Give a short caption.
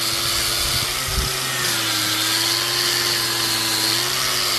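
Electric buffing wheel spinning up and running steadily while buffing a stainless steel motorcycle exhaust header pipe with white polishing compound.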